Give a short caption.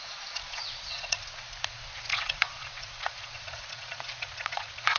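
Hot water poured in a thin stream from a gooseneck kettle onto coffee grounds in a paper pour-over filter, with the wet grounds crackling and popping with many small clicks and ticks as they bubble.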